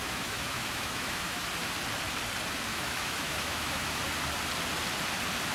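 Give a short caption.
Archibald Fountain's water jets splashing into the basin.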